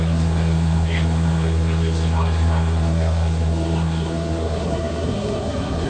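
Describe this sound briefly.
Piston engine and propeller of a high-wing single-engine light aircraft droning steadily in cruise, heard from inside the cabin.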